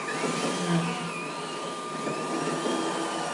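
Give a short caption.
Power tools whirring during assembly work, with a whine that wavers in pitch, over a steady high hum, broken by scattered knocks and clatter.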